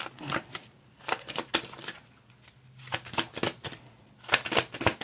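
A deck of reading cards shuffled by hand: a string of short, sharp card flicks and taps in uneven clusters, coming thickest near the end.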